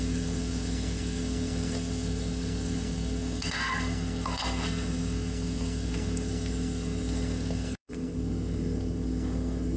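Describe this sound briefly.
A metal spoon scraping and clinking against a nonstick skillet and plate as fried mushroom cubes are spooned onto toast.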